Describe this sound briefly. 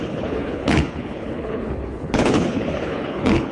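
Son of Zeus 108-shot firework cake firing.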